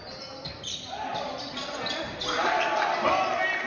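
Basketball bouncing and sneakers squeaking on a hardwood court, with voices shouting from about a second in that grow into louder cheering from about two and a half seconds.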